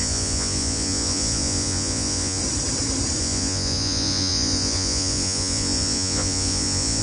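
Steady high-pitched chorus of insects droning without a break, over a low rumble, with a few faint clicks.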